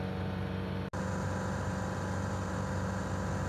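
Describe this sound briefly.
Outrigger boat's engine running at steady speed, loud.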